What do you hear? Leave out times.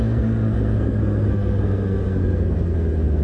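2017 Kawasaki ZX-10R's inline-four engine idling.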